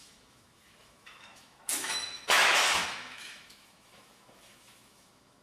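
A sharp, ringing clink about one and a half seconds in, then a much louder crash that dies away over about a second.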